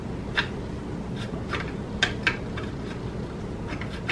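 A few light, scattered metallic clicks and taps as the parts of a Draco NAK-9 9mm AK-style pistol are handled and fitted during reassembly.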